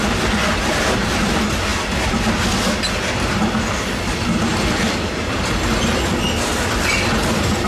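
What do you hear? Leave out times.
Freight train rolling past.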